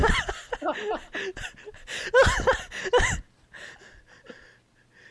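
Excited wordless voices of young men, yelps and laughing exclamations heard through a voice-chat call, in two loud bursts: one at the start and another about two seconds in. Faint scattered clicks follow.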